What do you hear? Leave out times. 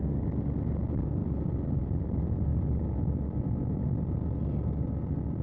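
Airbus A320 jet engines at takeoff thrust, heard inside the cabin: a loud, steady engine noise with several steady whining fan tones through the takeoff roll and into the climb after liftoff.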